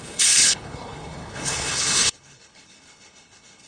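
Coffee beans poured from a cup into a coffee roaster's stainless-steel hopper, in two loud rushes. The sound cuts off suddenly a little over two seconds in, leaving faint room hiss.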